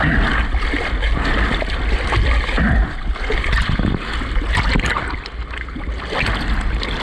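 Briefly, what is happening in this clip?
Seawater splashing and rushing along a surfboard's rail close to a board-mounted action camera as the board paddles into and runs with a wave, with many short splashes over a steady low rumble.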